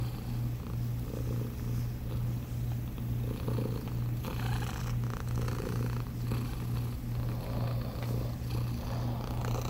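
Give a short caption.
Domestic cat purring steadily close up while being petted: a low continuous rumble with a regular pulse.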